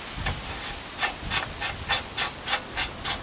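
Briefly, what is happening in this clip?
Cartridge bottom bracket cup being screwed by hand into a steel frame's threaded bottom bracket shell: the threads and gloved fingers give scraping, rasping clicks with each turn.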